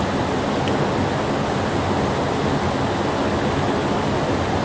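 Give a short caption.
Creek whitewater pouring over a low rock ledge in a small cascade: a steady, unchanging rush of water, fullest in the low and middle range.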